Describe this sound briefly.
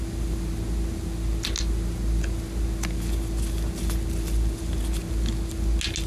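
Small plastic bottles and their screw caps clicking and tapping as they are handled: scattered light clicks.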